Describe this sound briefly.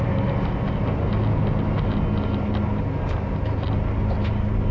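Toyota 1UZ-FE V8 heard from inside the car's cabin, running at low revs with a steady deep drone as the car creeps along.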